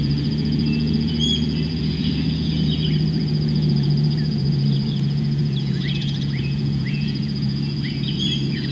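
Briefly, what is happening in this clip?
Bush ambience: many birds chirping and calling.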